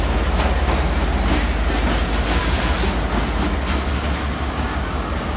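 Pakistan Railways GMCU-15 diesel locomotive running light along a platform, its diesel engine giving a steady low drone, with a few sharp clicks from the wheels over rail joints. The sound eases off from about three and a half seconds in as the locomotive moves away.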